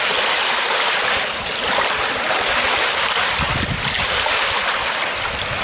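Small waves washing up on a sandy beach: a soft hiss of surf that swells and eases, with a brief cut-out near the end.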